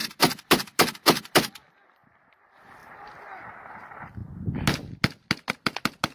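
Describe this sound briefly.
Gunfire very close by.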